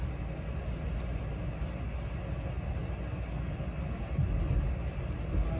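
Steady low rumble of room background noise, with no speech over it.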